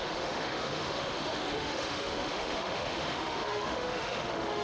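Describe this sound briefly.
Busy street ambience: vehicle engines and traffic running steadily, with people's voices in the background.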